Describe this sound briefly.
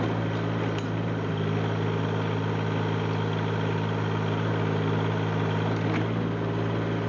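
Tractor engine running steadily to drive a backhoe as its bucket digs soil around an old tree stump, with a few sharp knocks from the bucket striking the stump or stones.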